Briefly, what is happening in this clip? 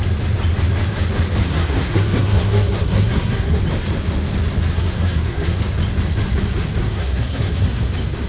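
CSX freight train's coal hopper cars rolling past close by: a steady rumble of steel wheels on the rails.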